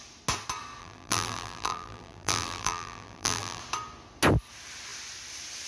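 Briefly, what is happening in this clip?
Ball-peen hammer striking a steel drift to knock the front wheel bearing out of a Suzuki Ertiga's steering knuckle.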